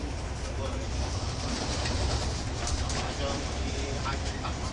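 Double-decker bus heard from the upper deck while driving: a steady low rumble of engine and road noise, with scattered rattles and clicks from the bodywork, a cluster of them about halfway through.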